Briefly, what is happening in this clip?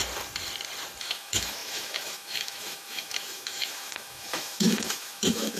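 Brayer rolling paint out over a gel printing plate: a tacky crackle of many irregular clicks.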